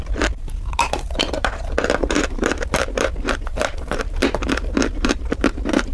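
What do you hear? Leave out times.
Close-miked biting and chewing of dry white chalk blocks: dense crackling and crunching.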